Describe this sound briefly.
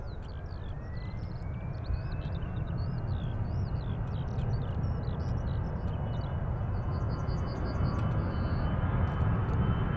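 Twin rear-mounted turbofans of a Bombardier Global business jet spooling up for take-off.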